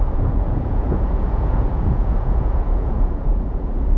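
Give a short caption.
A car driving, with steady road and wind noise over a heavy low rumble and a few brief swells.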